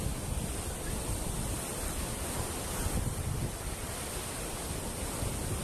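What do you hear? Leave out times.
Small waves breaking and washing in among rocks and sand in a continuous surf wash, with wind buffeting the microphone.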